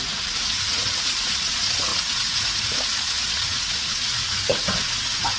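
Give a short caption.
Pork, tomato and garlic sizzling in a hot metal wok as they are stir-fried, a steady frying hiss. A few sharp clicks of the metal spatula on the pan stand out.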